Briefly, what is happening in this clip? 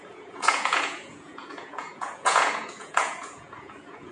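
Metal spanner clinking and scraping against the top-load washing machine's metal gearbox mounting plate as the bolts are worked.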